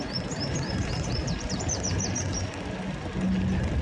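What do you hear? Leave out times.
Steady rumbling noise of a bicycle ride: wind on the microphone and tyres rolling over paving blocks.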